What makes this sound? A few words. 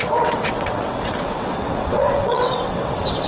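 dog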